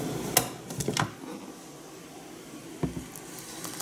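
Sharp plastic clicks and knocks from an electric kettle being switched off and lifted from its base. Hot water starts pouring from it into a plastic pitcher near the end.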